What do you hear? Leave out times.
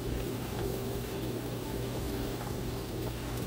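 Pot of water with baking soda boiling steadily, faint.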